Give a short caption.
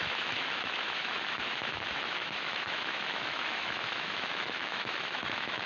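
Steady rain falling, with many sharp ticks of single drops throughout.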